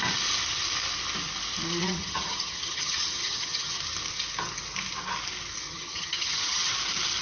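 Egg-dipped bread slices sizzling steadily in butter in a frying pan, with a few sharp clicks and scrapes of a metal spatula and fork against the pan as the slices are pressed and turned.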